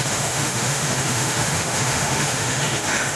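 Puri deep-frying in hot oil in a large wok, a steady sizzle with a low steady rumble underneath.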